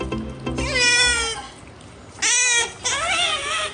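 Domestic cat meowing, begging for a treat held above it: three pitched, wavering meows, the loudest about two seconds in.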